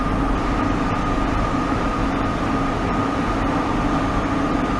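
Steady hum and hiss of running equipment, with a faint constant high tone; nothing starts or stops.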